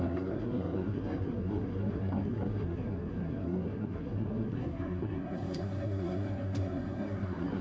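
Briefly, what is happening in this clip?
Train running, heard from inside the driver's cab: a steady hum with rail clatter over joints and points.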